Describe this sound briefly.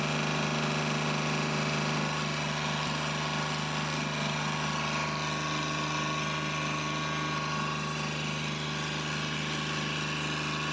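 Tractor diesel engine running steadily as the tractor drives along, pulling a trolley, heard from the driver's seat close to the upright exhaust stack.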